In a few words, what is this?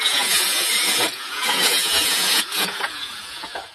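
saw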